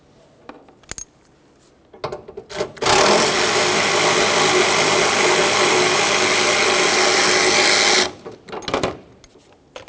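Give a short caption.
Power tool spinning a 10 mm socket to back out the hood-latch mounting bolts.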